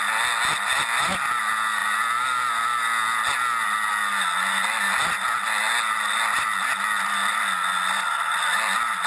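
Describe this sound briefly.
Off-road motorcycle engine running hard, its pitch rising and falling continuously with the throttle as the bike is ridden along a wooded race trail, heard on board the bike.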